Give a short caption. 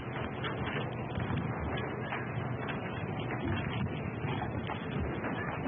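Steady hiss of a poor-quality meeting-room recording, scattered with frequent small clicks and rustles.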